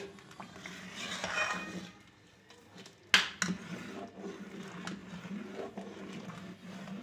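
Metal spoon stirring and scraping in a steel pot of thickening kheer, with one sharp clink of the spoon against the pot a little over three seconds in. A steady low hum runs underneath.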